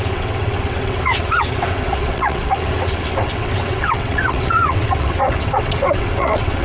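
Young puppies squeaking and whimpering while they nurse: short, high, thin squeaks, scattered and faint, starting about a second in.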